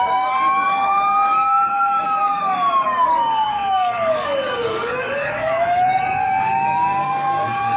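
Sirens wailing, slowly rising and falling in pitch over about six seconds, with a second siren overlapping.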